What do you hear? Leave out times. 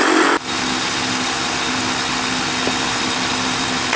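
A homemade drum sander's spinning sanding drum grinding a small piece of wood.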